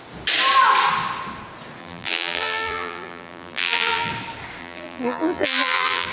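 Kendo kiai shouts with bamboo shinai strikes: four loud cries, about one every second and a half, each starting sharply and fading slowly.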